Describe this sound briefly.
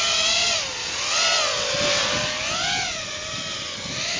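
Eachine Wizard X220S FPV racing quadcopter's brushless motors and propellers whining in flight, the pitch rising and falling again and again with the throttle.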